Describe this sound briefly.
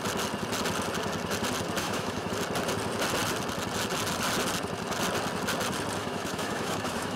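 Railroad speeder (track motorcar) running along the rails: its small engine gives a fast, steady clatter that does not let up.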